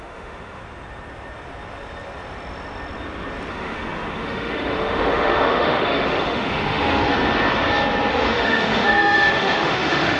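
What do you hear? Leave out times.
Airbus A330 jet engines at takeoff power as the airliner climbs out overhead.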